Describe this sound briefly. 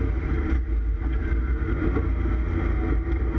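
1989 Ford Taurus SHO's 3.0-litre Yamaha V6 heard from inside the stripped race-car cabin at speed, its revs climbing and dropping again and again as it is driven hard around the track, over a heavy low rumble of road and wind noise.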